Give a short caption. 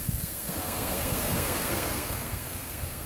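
Surf breaking and washing up a sandy beach, with wind on the microphone.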